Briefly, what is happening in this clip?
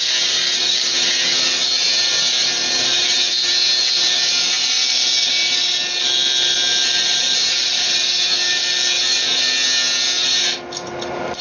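Scroll saw running, its thin blade stroking up and down as it cuts a curved shape out of half-inch birch plywood with a steady buzzing saw noise.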